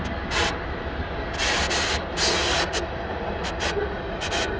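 Freight train cars, tank cars followed by covered hoppers, rolling past at close range: a steady low rumble of steel wheels on rail, broken by several short bursts of hiss.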